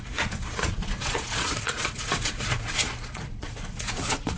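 Foil booster packs crinkling and rustling as they are handled and lifted out of a cardboard booster box, with one sharp snap about half a second in.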